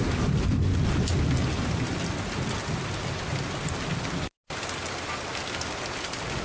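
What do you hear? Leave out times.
Steady rain with thunder rumbling several times.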